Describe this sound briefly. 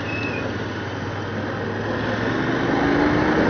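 Motorcycle riding, heard from a helmet-mounted camera: engine running under a steady rush of wind and road noise.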